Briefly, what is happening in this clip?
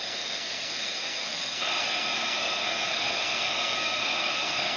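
F-35A fighter's turbofan engine running on the ground at idle: a steady jet whine of several fixed tones over a hiss.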